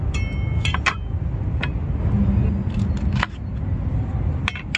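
Cleaver cutting through clusters of beech mushrooms on a wooden cutting board: a handful of irregular sharp knocks as the blade meets the board, over a low steady rumble.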